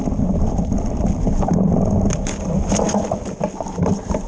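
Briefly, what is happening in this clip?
Mountain bike descending a rough forest singletrack: continuous clatter and rattle of the bike and tyres over roots, rocks and leaf litter, with the rear freewheel ticking as it coasts.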